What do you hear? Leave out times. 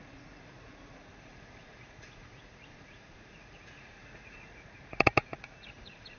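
Bird calling.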